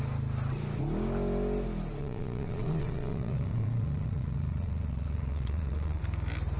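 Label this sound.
UTV engine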